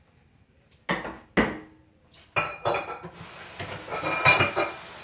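Dishes clattering: a colander and bowl knocked down into a kitchen sink three times, then a steady rush of the tap running with dishes clinking under it.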